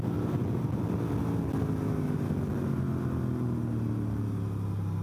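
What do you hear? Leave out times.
Motorcycle engine under a rider at speed, over steady wind rush.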